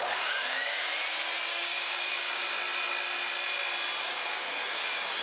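A DeWalt sliding compound miter saw is switched on about a third of half a second in. Its motor winds up to a steady high whine, and the blade is brought down through a length of oak.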